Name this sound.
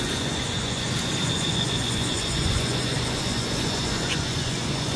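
insects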